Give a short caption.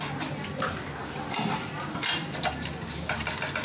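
Hand-cranked potato chips slicer with a rotating disc carrying a stainless-steel blade, shaving peeled potatoes into thin chips: a fast, rasping scrape that grows louder in spells as potatoes are pressed against the blade, with a few sharp clicks.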